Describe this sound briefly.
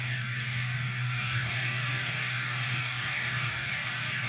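Electric guitar drone and feedback through Orange amplifier stacks: a loud, steady wall of distorted noise with no beat.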